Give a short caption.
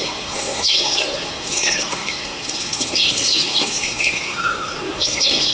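Birds chirping over light metal clinks and rattles of steel prestressing wire, clamp and anchor grips being handled.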